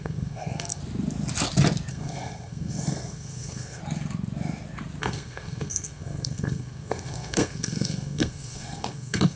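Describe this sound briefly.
Domestic cat purring while being stroked, a low rumble that swells and fades with each breath, with a few sharp clicks over it.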